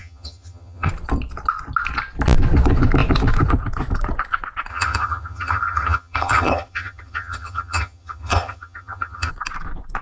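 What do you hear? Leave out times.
A plastic spoon stirs a thick, gritty slime mixture in a glass bowl: irregular clinks and taps against the glass mixed with wet, crunchy scraping.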